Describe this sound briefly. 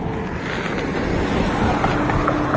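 Road traffic.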